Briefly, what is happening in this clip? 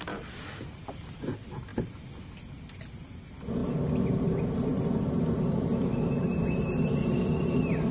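Insects chirring steadily.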